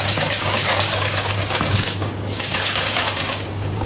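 Wire balloon whisk beating a thick cheesecake batter in a stainless-steel bowl: a rapid clicking rattle of the wires against the metal. It breaks off briefly a little past halfway, resumes, and goes softer near the end.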